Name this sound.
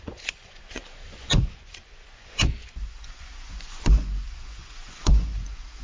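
wood chopping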